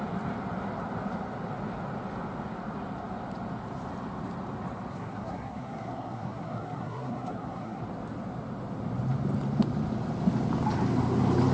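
Diesel locomotive approaching: a steady low rumble, with the engine's pitched drone coming in about three-quarters of the way through and growing steadily louder.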